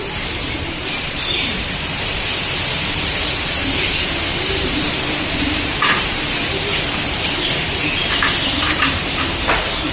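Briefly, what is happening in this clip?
Outdoor ambience: a steady high hiss with a few short bird chirps.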